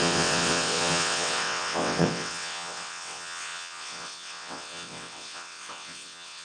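Plastic granules pouring from a sack into a machine's feed hopper: an even rushing hiss that fades steadily as the pour goes on, with a single thump about one and a half seconds in.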